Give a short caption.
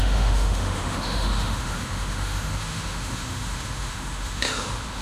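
Food sizzling and bubbling in a RidgeMonkey sandwich pan over a gas-canister camping stove.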